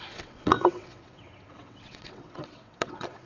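Handling noises as a plastic fuel jug and its fuel hose are worked by hand: a sharp knock about half a second in, then a few light clicks and rattles. The diesel engine is not running.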